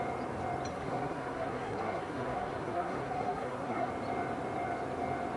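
Distant DD16 diesel locomotive approaching, its engine a steady drone with a held hum.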